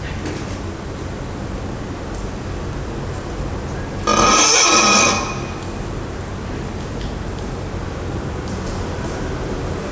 genovas interior cour by night